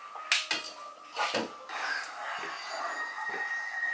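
Spoons clinking and scraping against a glass dessert bowl while soft ice cream is scooped in: a few sharp clicks in the first two seconds, then quieter taps.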